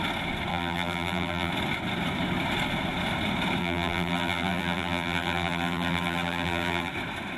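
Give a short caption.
Kubota DC-105X combine harvester running steadily, its diesel engine working.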